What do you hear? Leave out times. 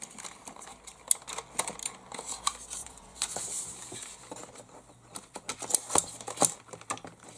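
Scattered small clicks, taps and rustling of hands easing an RC receiver and its bundle of wires up into the cavity under a 1/16 scale model truck's cab.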